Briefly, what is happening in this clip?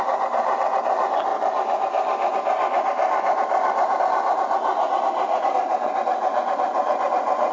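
On30 narrow-gauge model steam locomotive running steadily: a fast, even, continuous chuffing with no deep bass.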